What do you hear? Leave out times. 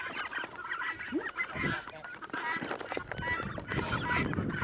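A mixed flock of farm poultry calling over one another at feeding time: a continuous chatter of short calls with geese honking among them.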